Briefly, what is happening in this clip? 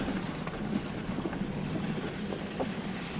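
A vehicle's engine running, heard from inside the cab: a steady low hum with scattered light ticks and knocks.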